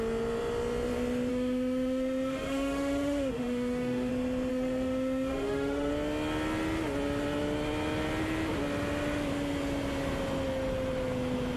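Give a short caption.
Kawasaki ZX-6R inline-four sport-bike engine under way, with steady wind rush. The engine note climbs and steps down sharply a few times at gear changes.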